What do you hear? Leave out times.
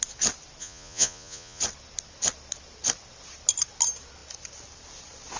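Trickling river water with a steady high hiss.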